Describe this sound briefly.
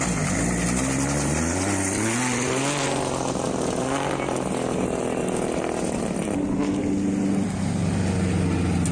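Toyota AE86 Corolla drifting, its engine revved hard.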